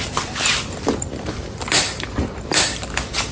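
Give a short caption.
Honda ADV150 scooter seat pressed shut over the under-seat storage with a thump.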